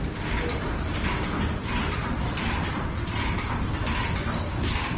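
Antique stationary engines running, a steady mechanical clatter with a regular knock about once a second.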